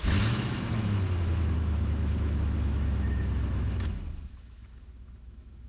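1999 Jeep Grand Cherokee engine starting suddenly with a short rise in pitch, then running steadily for about four seconds before being switched off. It is being run on a newly fitted ignition switch and harness.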